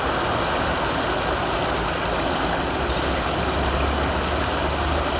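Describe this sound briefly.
Steady rush of flowing river water.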